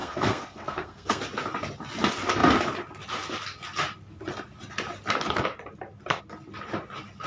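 Paper shopping bag being crumpled and rustled in the hands, a dense crinkling for about six seconds that thins to a few lighter crackles near the end.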